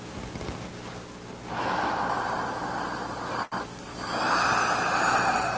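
A man breathing slowly and audibly: two long breaths of about two seconds each, an in-breath and an out-breath, paced with a slow qigong movement.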